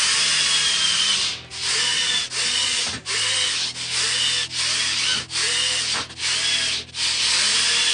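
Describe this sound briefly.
Corded electric drill boring into pine frame rails in a string of short bursts, the motor's whine rising and falling with each trigger squeeze.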